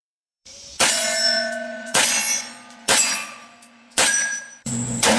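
A string of about six gunshots, roughly a second apart and starting about half a second in, each followed by the ringing of steel targets being hit.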